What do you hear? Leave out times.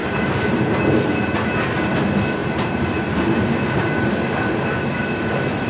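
Coal train of loaded-style aluminium coal gondolas rolling steadily past.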